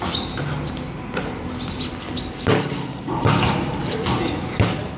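Basketball bouncing on a concrete court: four separate bounces, starting about two and a half seconds in.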